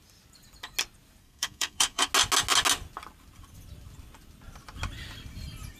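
A small hatchet striking hardwood in quick chopping cuts: two light knocks, then a fast run of sharper knocks that ends about three seconds in, followed by faint scraping of the blade on the wood.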